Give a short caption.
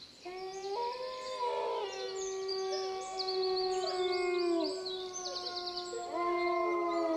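Dogs howling in long, drawn-out notes, several voices at once, each note sliding down in pitch as it ends.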